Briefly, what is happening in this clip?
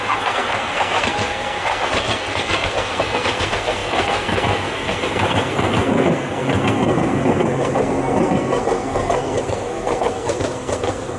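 Ohmi Railway two-car electric train (set 809F) passing.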